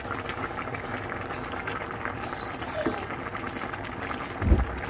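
Fish and vegetable broth simmering in a wok, a steady bubbling with fine crackle. Two short, high, falling chirps come about halfway through, and a dull low thump near the end.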